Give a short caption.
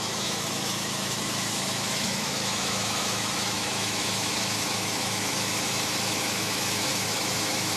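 Small DuroMax gasoline engine running steadily, driving the spinning cutter head of a homemade log planer as it cuts a notch along a log.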